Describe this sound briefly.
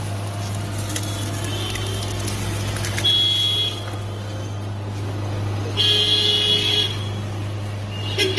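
Electric sugarcane juice machine (Jeeva Mini) running with a steady low hum as its rollers press cane.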